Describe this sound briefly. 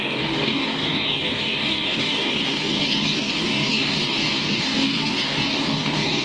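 Unha-3 rocket engines firing at liftoff: a loud, steady rushing noise that starts abruptly.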